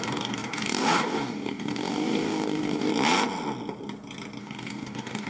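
Racing hydroplane's inboard engine running and being revved, its pitch rising and falling, with two loud surges about two seconds apart.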